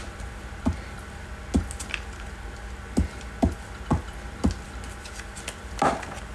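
Glue stick dabbed and rubbed onto a paper piece on a cutting mat: a string of soft taps, with one sharp, louder click near the end.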